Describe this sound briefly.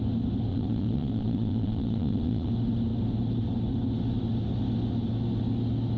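Single-engine light aircraft's piston engine and propeller running at a steady cruise, a constant low drone heard inside the cockpit.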